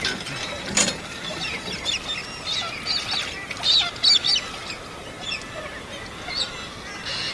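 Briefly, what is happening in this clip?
Birds calling and chirping, many short irregular calls overlapping throughout.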